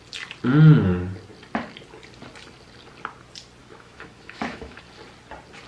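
A person eating jajangmyeon black bean noodles close to the microphone: scattered wet mouth clicks and smacks while chewing, with one short voiced sound from the eater about half a second in.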